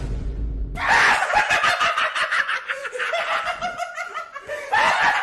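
Men laughing loudly in a rhythmic run of ha-ha bursts, starting about a second in. Before it comes a short burst of noise with a deep rumble.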